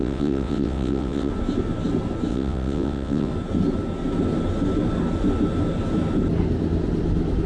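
Electric train standing at the platform with its onboard equipment running: a steady low hum with a thin high whine that cuts off about two-thirds of the way through.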